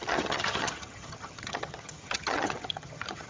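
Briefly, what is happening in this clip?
Raw chicken feet being handled and sorted by hand between baskets: scattered clicks and light knocks.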